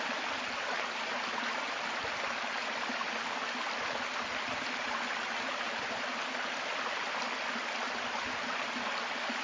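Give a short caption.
Small stream running over mossy rocks, a steady rushing and trickling of water.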